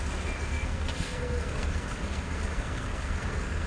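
Steady low rumble of the car's engine and surrounding truck traffic, heard inside the car's cabin in slow, congested traffic. Two brief faint tones sound in the first second and a half.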